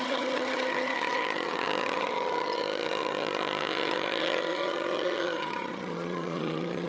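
Abbot 105 mm self-propelled gun's Rolls-Royce six-cylinder engine running steadily under load as the tracked vehicle drives past and away; the engine note shifts about five and a half seconds in.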